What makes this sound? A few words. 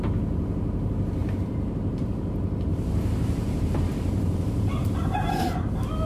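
rooster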